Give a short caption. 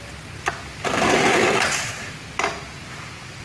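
Hand-operated sugar packing machine being worked by hand: a couple of clicks from its mechanism.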